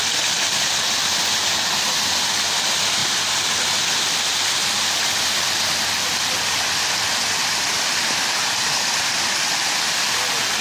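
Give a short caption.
Shallow river running over a rocky riffle: a steady rush of splashing water.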